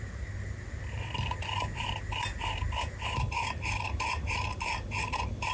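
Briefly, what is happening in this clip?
Thumb-pump lever of an old, rusty oil can being worked over and over.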